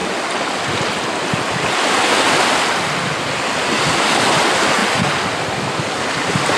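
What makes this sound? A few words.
waves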